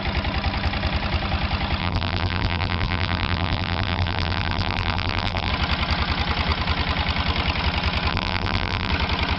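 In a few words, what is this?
motorcycle engine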